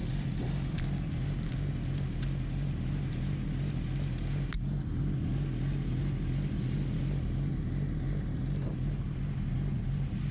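Sport bike engine idling steadily, close to the microphone, with one sharp click about four and a half seconds in.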